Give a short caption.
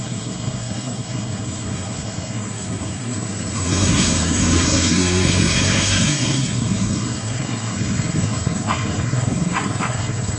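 Motor vehicle engines running steadily in passing road traffic.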